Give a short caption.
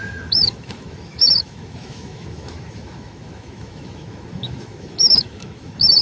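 Small pet parrots chirping: four short, high chirps in two pairs.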